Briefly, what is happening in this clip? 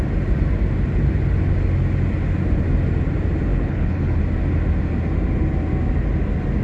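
Steady road noise heard from inside a moving car: a low, even rumble of tyres on asphalt and engine hum as the car drives along the highway.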